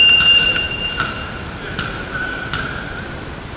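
A whistle blows one steady high note that starts suddenly and fades out after about a second and a half, most likely the referee's whistle in a volleyball match. Faint knocks come at even spacing, about one every three-quarters of a second, with echoing sports-hall background noise.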